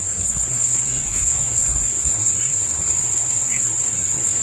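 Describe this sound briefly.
Steady, high-pitched drone of insects calling without a break, with a few faint clicks and rustles now and then.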